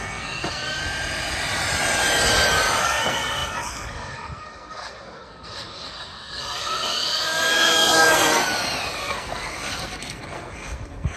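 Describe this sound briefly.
Associated 1/8-scale electric buggy with a Spektrum Firma 2050 kV brushless motor and 150 A ESC driving past several times: the motor and drivetrain whine swells as it approaches and drops in pitch as it moves away with each pass.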